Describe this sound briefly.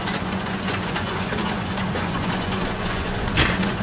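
A steady low hum under an even hiss, with four sharp clicks spread through it.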